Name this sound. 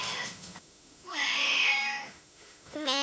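cat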